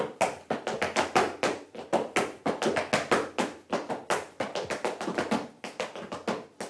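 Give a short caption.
Afro-Peruvian zapateo from Chincha: hard-soled shoes striking and scraping the floor in fast, rhythmic footwork, with cajón beats alongside. A few single taps open it.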